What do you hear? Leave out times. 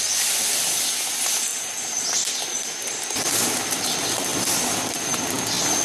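Outdoor forest ambience.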